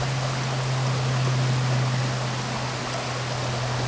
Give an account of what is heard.
Soundscapes > Nature
Distant Waves on Beach
Distant ocean waves on the beach. Recorded on the Isle of Man, Glen Maye Beach. Recorded with Rode NTG5, Tascam DR40.
ocean, sea, beach, waves, coast, shore